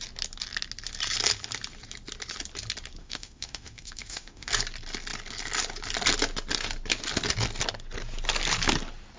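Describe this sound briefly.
Foil packs of 2021 Panini Prizm UFC trading cards, with the hobby box's wrapping, being torn open and crinkled by hand, mixed with short taps of packs and cards handled on the table.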